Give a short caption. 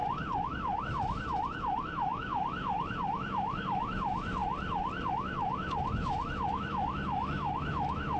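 Ambulance siren on an emergency run, heard from inside the cab over engine and road noise.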